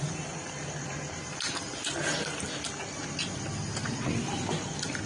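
Close-up eating sounds: a person chewing steamed momos, with a few sharp mouth clicks and smacks, the loudest about one and a half seconds in.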